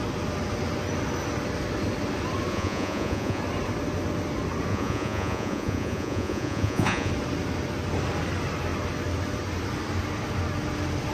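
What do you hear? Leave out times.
Steady hum of a CNC machining cell with a handling robot working, with faint rising-and-falling whines.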